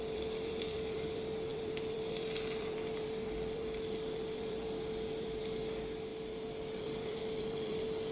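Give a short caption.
Breaded pork cutlet deep-frying in a small pan of hot oil.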